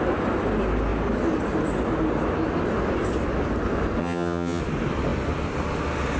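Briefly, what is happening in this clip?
Steady city traffic noise: many cars running and passing in slow, congested street traffic.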